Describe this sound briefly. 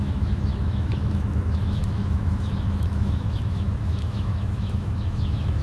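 Cat purring steadily and low, with soft clicks of a tongue licking fur as the mother cat grooms her kitten.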